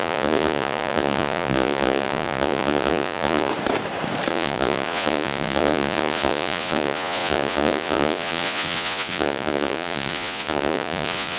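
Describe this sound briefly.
Professional firework display: a dense, unbroken run of bangs and crackling from many fireworks bursting in quick succession.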